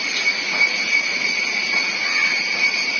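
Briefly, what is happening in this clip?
Steady, high-pitched drone of insects, such as cicadas, in the surrounding vegetation.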